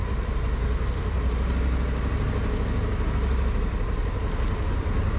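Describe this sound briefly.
Honda Africa Twin CRF1100L's parallel-twin engine running steadily at low speed, a constant low rumble with road noise over it.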